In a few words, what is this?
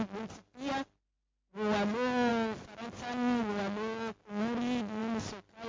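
singing voice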